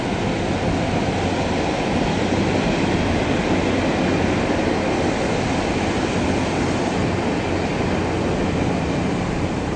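A passenger train running past on the rails, over the steady churning splash of paddlewheel aerators in a fish pond. The sound grows a little louder through the middle, then eases off.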